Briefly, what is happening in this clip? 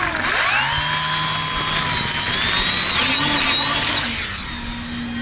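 Electric RC aerobatic foam plane's Turnigy 3542 1250Kv brushless outrunner motor driving a 12x6 propeller, its buzz rising and falling with the throttle.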